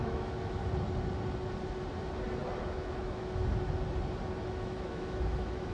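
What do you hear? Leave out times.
Go-kart driving laps, heard from on board.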